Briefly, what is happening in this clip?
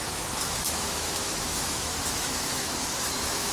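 Outdoor ambience: a steady hiss of rustling leaves and air, with a few faint clicks scattered through it.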